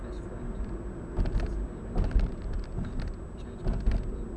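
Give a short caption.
Steady road noise inside a moving car: tyres on asphalt and engine rumble at highway speed, with scattered small clicks or rattles.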